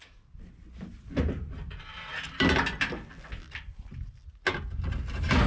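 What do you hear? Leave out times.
A series of heavy clunks and thuds at uneven intervals.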